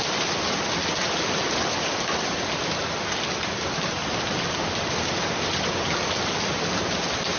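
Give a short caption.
Steady rain: a dense, even hiss with scattered faint drop ticks.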